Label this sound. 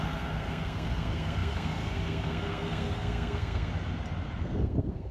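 bus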